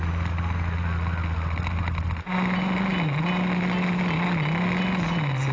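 HPI Baja 5B SS 1/5-scale RC buggy's two-stroke petrol engine running hard. Its pitch holds steady, then after a brief dip a little over one and a half seconds in it falls and rises repeatedly with the throttle, faster near the end.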